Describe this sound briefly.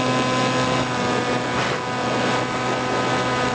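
The motor and propeller of an FPV flying-wing model plane, heard from the camera on board, running at a steady pitch under a rush of air.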